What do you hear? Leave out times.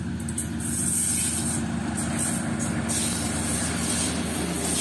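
Diesel locomotive hauling a long oil tank-wagon freight train passes close by.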